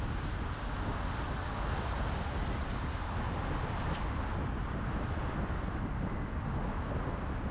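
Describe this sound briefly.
A car driving at a steady pace: continuous road rumble with wind noise on the microphone.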